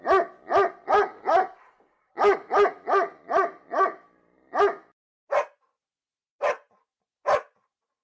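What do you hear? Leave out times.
Dog barking repeatedly.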